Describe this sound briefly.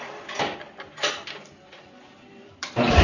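Light clicks and knocks from handling a copper tube on a lathe.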